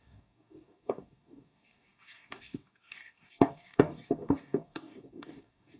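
Metal spoon stirring glue and liquid detergent in a glass bowl as the slime forms: sharp clinks and knocks of the spoon against the glass, loudest a little past the middle, mixed with soft sticky squelches.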